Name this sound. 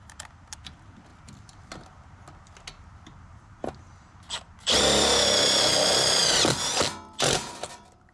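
power drill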